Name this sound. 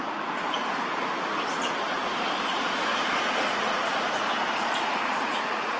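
ambient noise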